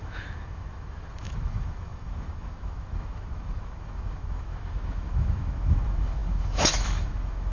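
Golf driver striking a ball off the tee: one sharp crack about six and a half seconds in, over a steady low background rumble.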